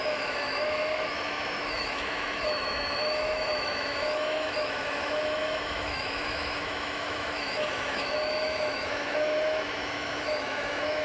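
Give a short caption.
Electric hydraulic pump of an RC hydraulic excavator (Kabolite K350) whining steadily as it digs and loads, its pitch dipping briefly now and then as the arm and bucket take load.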